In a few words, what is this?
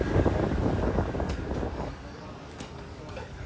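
engine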